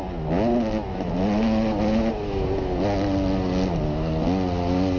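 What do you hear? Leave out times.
Motocross bike engine heard close up from on the bike while racing, revving up and falling back over and over as the throttle is opened and closed through the turns and jumps.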